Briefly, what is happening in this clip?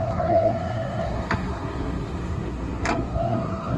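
JCB 3DX backhoe loader running as it digs and dumps soil with its backhoe, a steady whine wavering slightly in pitch.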